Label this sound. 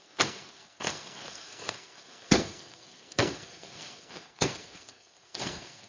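chopping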